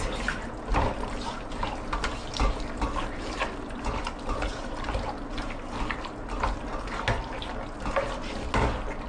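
Wet squelching and smacking of gloved hands kneading chicken pieces through a thick yogurt-and-spice marinade in a pot, as a run of irregular small squishes, with one sharper knock about eight and a half seconds in.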